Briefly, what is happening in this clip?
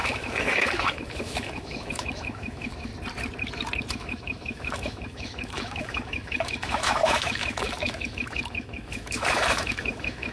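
Shallow muddy water splashing and trickling as a person wades through it and handles a plastic bucket.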